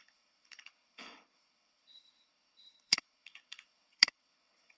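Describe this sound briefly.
Single sharp clicks of a computer mouse at irregular intervals, about nine in all, with quieter keyboard taps between them.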